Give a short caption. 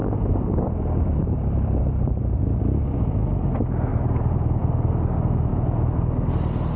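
BMW R nineT Scrambler's boxer twin running steadily. It is first under way with some wind noise.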